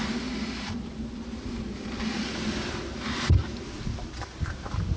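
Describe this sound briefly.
Hatchback tailgate of an Audi S3 Sportback being unlatched and opened: a latch click.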